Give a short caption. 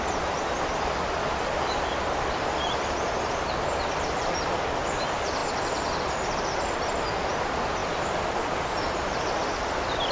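Steady rush of flowing river water.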